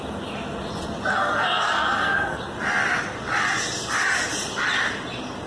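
Crows cawing: one longer harsh call about a second in, then four short caws in a row over the next two seconds.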